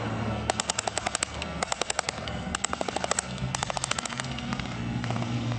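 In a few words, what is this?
tank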